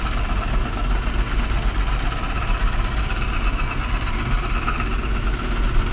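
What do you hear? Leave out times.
Ecovacs DEEBOT T9+ robot vacuum-mop running while it vacuums and mops a hard floor: a steady whirring hum of its suction motor and brushes.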